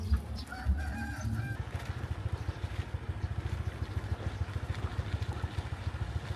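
A small engine running with a rapid, even low putter from about two seconds in, after a few short pitched calls at the start.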